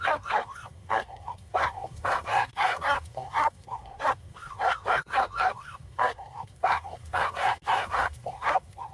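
A dog yipping and barking in quick runs of short, sharp yips, repeated about once a second.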